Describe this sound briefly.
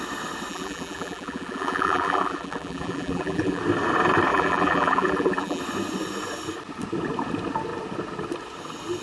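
Scuba breathing heard underwater.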